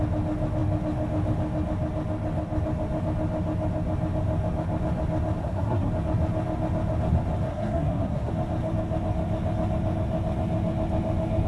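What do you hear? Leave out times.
Detroit Diesel 6V92TA two-stroke V6 diesel of a 1985 GMC RTS transit bus running steadily, with a whining tone that creeps slowly higher in pitch.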